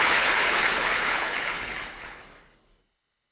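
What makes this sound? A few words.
audience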